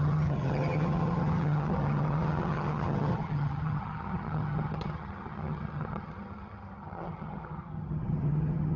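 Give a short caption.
2019 Mercedes-AMG GT R's 4.0-litre twin-turbo V8 accelerating hard through the gears, its pitch climbing and dropping at each upshift.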